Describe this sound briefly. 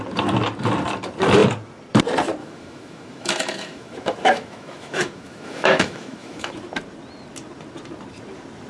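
Sharp plastic clicks and knocks as wheels are fitted onto an RC car's axles and fastened.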